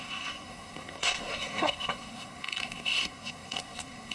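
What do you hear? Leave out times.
Hands handling a clear plastic parts case: light scrapes and taps.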